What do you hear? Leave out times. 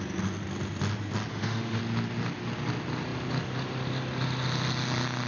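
Ford 7000 tractor's turbocharged diesel engine at full throttle under load, pulling a sled.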